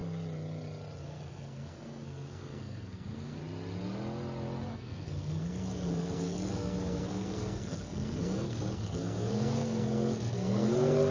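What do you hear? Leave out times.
Mud truck engine revving hard and easing off over and over. Its pitch climbs and falls in long sweeps.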